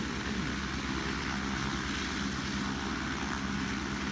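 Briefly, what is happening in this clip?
Helicopter running on the ground at a steady pace: a fast, even beat of the rotor blades under a steady high whine.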